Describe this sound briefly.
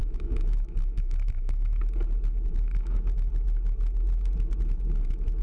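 Steady low wind rumble on a handlebar-mounted action camera's microphone as a road bicycle rides at speed, with road noise and a few brief knocks.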